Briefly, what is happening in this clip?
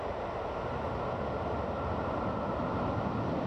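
Toei 10-300 series subway train pulling out, its motors whining in rising tones as it speeds up and its running noise building in the underground station.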